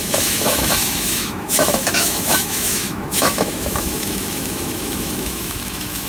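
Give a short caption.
Noodles sizzling and frying in a hot wok while a metal ladle and spatula stir and toss them, scraping and clanking against the pan in frequent sharp clicks over a steady hiss.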